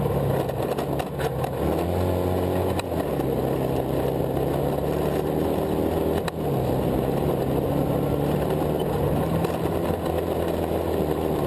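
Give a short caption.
Racing buggy's engine at full race pace, heard from on board, its pitch climbing and falling again and again as it accelerates and lifts off along a dirt track, with a few brief dips where the throttle is eased.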